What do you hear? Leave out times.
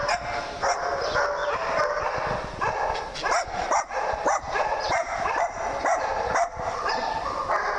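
Small dogs, among them a Jack Russell terrier, barking and yipping in many sharp barks in quick succession, often overlapping.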